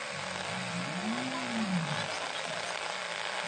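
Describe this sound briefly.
Homemade jigsaw powered by a 12V high-speed DC motor, running steadily as its crank-driven blade saws through MDF board.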